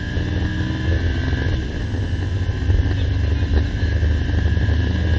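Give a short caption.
Lamborghini Gallardo's V10 engine heard from inside the cabin, driven hard on track. Its pitch climbs in repeated rising sweeps as it accelerates and drops away under braking, over a constant heavy rumble.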